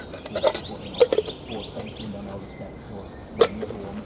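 Sharp clicks as a lid and a camping mug are handled and knocked together: two loud ones about two and a half seconds apart, with a few lighter taps between them.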